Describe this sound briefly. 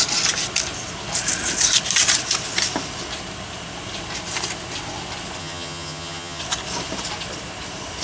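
Small tools and parts being handled on a workbench during clock repair: scattered light clicks, clinks and scrapes.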